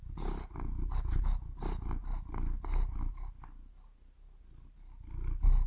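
Domestic cat purring close to the microphone: a low, fast-pulsing rumble that swells and fades in waves with its breathing.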